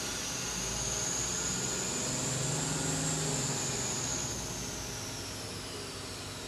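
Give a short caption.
Hurco VMX50 machining center's spindle running at high speed with a high-pitched whine over the machine's low hum. The whine drifts in pitch.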